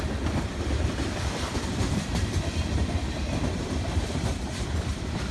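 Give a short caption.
Freight cars of a BNSF manifest train rolling past close by: a loud, steady rumble with the wheels clicking over the rail joints.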